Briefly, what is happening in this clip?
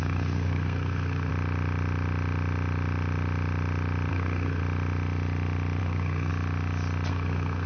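Aiwa 6.5-inch midbass driver playing a steady low bass test tone in free air, with no enclosure. The cone is making large excursions, and the tone comes with a stack of buzzing overtones.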